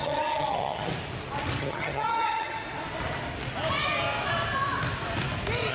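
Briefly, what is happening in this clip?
Youth basketball game sounds on a hardwood gym floor: sneakers squeaking, indistinct shouting voices, and a basketball being dribbled.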